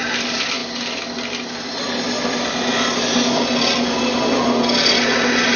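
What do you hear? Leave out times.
Bandsaw running with a steady motor hum while cutting.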